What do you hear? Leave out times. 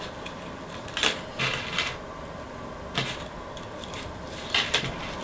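Paper clips and plastic drinking straws being handled and fitted together by hand: irregular light clicks, clinks and rattles, scattered throughout, over a steady background hiss.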